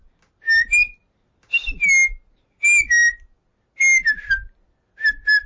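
A person whistling a tune in short phrases of two or three notes, about one phrase a second, some notes sliding up or down, with a low rumble under each phrase.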